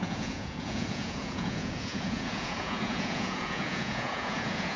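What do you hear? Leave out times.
Intermodal freight train of container wagons passing close at speed, its wheels clattering in a steady rhythm.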